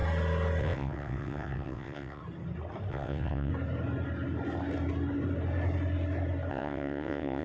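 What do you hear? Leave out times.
Fishing boat's engine running steadily.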